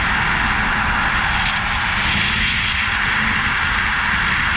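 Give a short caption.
Wind rushing over a skydiving camera's microphone during freefall.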